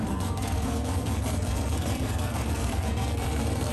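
Drag-racing roadster's engine idling with a low, steady rumble.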